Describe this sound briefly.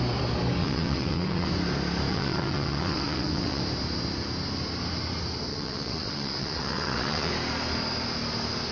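Diesel truck engine idling.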